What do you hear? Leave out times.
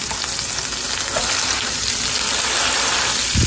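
Hamburger patties sizzling in oil in a nonstick frying pan, with small crackles throughout.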